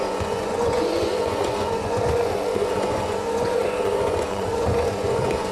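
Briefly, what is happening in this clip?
Electric mixer motor running steadily on low speed, blending flour and chopped pistachios into a creamed butter mixture for biscuit dough, with faint small ticks over its steady hum.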